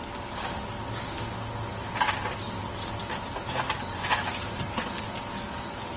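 Small birds chirping faintly and repeatedly in the background, with a few short breathy bursts and scuffs near the middle from a bull terrier panting and shifting on asphalt.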